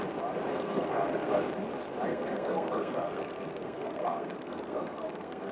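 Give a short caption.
Indistinct, muffled speech running on over steady road noise from a car driving on a highway.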